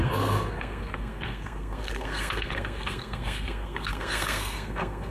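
A person chewing mouthfuls of kacchi biryani, with scattered small wet clicks and smacks from eating.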